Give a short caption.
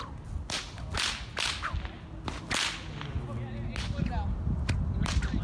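Bullwhips cracking over and over, including an 8-foot nylon paracord Indy-style bullwhip.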